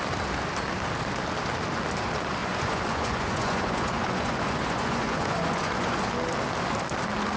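Steady hiss of falling rain, cutting in suddenly just as the sound begins, with faint ticks of drops through it.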